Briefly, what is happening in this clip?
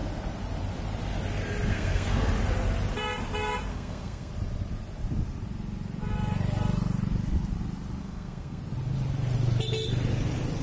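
Road traffic passing close by: engine rumble and tyre noise, with vehicle horns honking.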